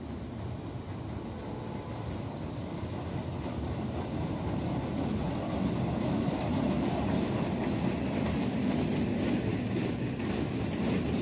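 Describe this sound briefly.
NYC subway work train of diesel work locomotives hauling flatbed and crane cars rolling past on steel track, its engines and wheels giving a heavy rumble with clickety-clack over the rail joints.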